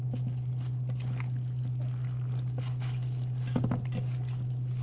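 Hand squeezing and kneading salted shredded red cabbage in a stainless steel bowl: faint wet squishing and crackling as brine is pressed out, with a short louder cluster of squelches about four seconds in. A steady low hum runs underneath.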